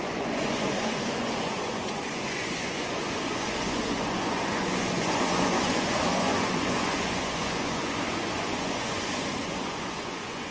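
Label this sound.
rain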